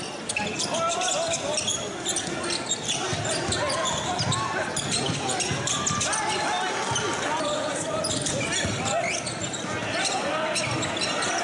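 Live basketball court sound in a large hall: a ball bouncing on the hardwood floor, sneakers squeaking, and players' and crowd voices.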